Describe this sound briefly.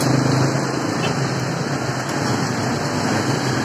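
Steady background traffic rumble, with a few faint metallic clicks as a circular saw blade and its flange nut are fitted by hand onto a switched-off angle grinder.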